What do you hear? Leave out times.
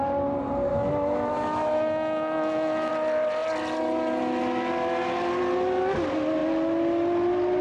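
V12 engines of Ferrari XX Programme track cars accelerating hard past on the circuit. The pitch climbs through the gears, broken by a few quick upshifts.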